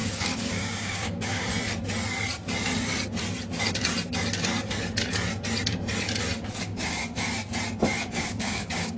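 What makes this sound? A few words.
spray can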